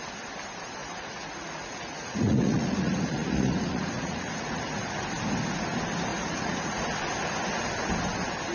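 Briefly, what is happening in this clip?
Thunder.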